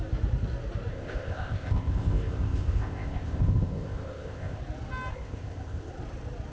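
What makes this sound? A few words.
vehicle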